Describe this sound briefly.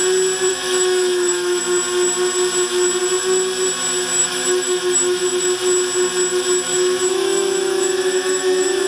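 Walkera Runner 250 quadcopter's four brushless motors and propellers whining in flight, heard from close on the airframe.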